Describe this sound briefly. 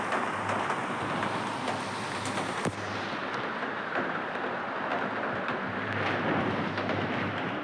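Steady heavy rain falling outside, a dense even hiss with scattered sharp clicks.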